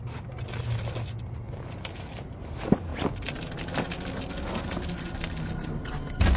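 A canvas backpack being handled and packed up, with irregular rustling, scraping and light clinking of its straps and buckles. A low rumble comes in near the end.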